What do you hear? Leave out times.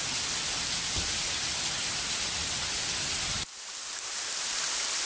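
Rain ambience: a steady hiss of heavy rain.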